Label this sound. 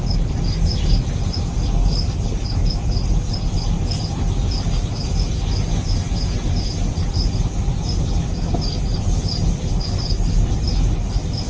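cricket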